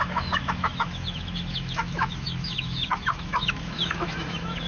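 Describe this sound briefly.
Free-range chickens clucking and calling, many short, high, falling calls in quick succession, over a steady low hum.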